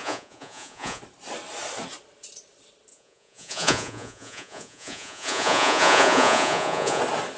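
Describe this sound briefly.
Wooden-framed stretched canvases and a cardboard box being handled.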